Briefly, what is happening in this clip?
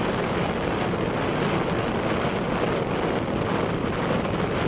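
Steady wind rushing over the microphone, mixed with the engine and road noise of a vehicle moving at speed.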